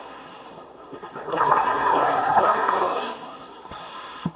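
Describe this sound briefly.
Scuba diver's regulator breathing underwater.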